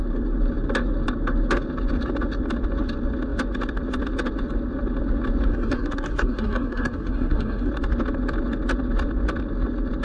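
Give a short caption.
Steady rushing of wind and tyre rumble on asphalt, picked up by a camera riding on a moving bicycle, with many small clicks and knocks from the camera mount rattling over the road surface.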